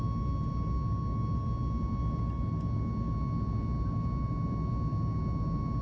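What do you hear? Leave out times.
Inside the cabin of a Boeing 737 MAX 9 in flight, by the wing: steady loud rush of airflow and engine noise from its CFM LEAP-1B turbofan. A steady high whine sits on top, with fainter higher tones.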